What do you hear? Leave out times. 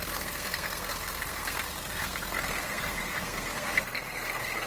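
Oldsmobile 350 diesel V8 idling with diesel clatter, heard close to the car.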